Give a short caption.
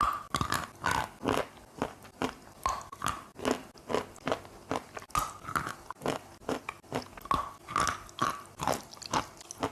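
Chalk coated in paste being bitten and chewed.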